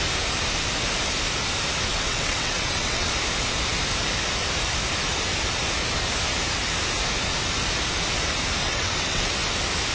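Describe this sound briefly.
Steady, even hiss with no distinct sounds standing out; no feeding or movement sounds from the animal are picked out.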